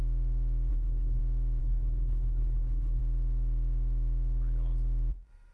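15-inch Brutus subwoofers driven by a Boss monoblock amplifier, playing a looped 40 Hz sine-wave test tone from a bass test CD. It is a steady, very loud low hum with a stack of overtones, and it cuts off suddenly near the end when the track stops, because it was not set to repeat.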